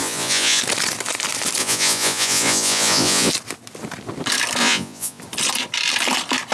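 Cellophane-wrapped lollipops crinkling and a cardboard honor box rustling as hands dig through it, with small clicks and clinks of coins among the rustle.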